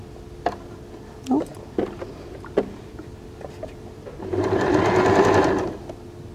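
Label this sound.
sewing machine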